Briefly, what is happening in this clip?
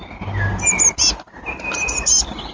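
Blue tits calling.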